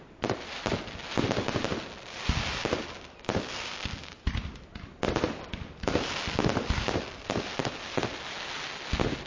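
Aerial fireworks shells bursting in the sky: more than twenty sharp bangs at uneven intervals, several coming in quick clusters, with a noisy hiss between them.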